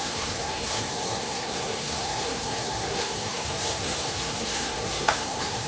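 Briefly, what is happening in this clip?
Ground pork frying in a pan, a steady sizzling hiss.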